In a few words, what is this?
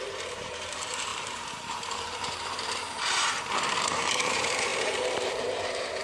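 toy train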